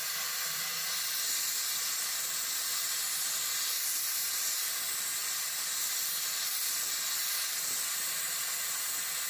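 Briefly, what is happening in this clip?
Gas torch flame hissing steadily as it heats a platinum blob to sweat its rough back surface.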